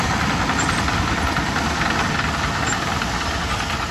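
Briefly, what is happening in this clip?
Komatsu D51PX crawler dozer's diesel engine running as it works.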